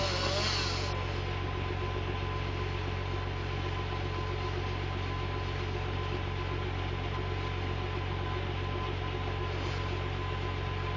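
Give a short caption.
John Deere 540E skidder's diesel engine running steadily at idle, heard from inside the cab.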